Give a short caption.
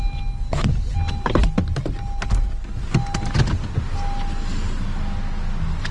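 Car door being opened and someone climbing out: sharp clicks and knocks of the door latch and seatbelt, over a low rumble. A repeating warning chime beeps with short gaps while the door is open.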